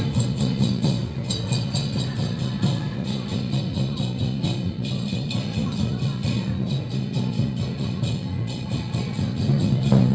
At the station next to the Community Carnival, Binaural recordings, Traditional percussion performances, Sony PCM D50 + Soundman OKM II
Beitou District, Taipei City, Taiwan, 3 November 2013, ~14:00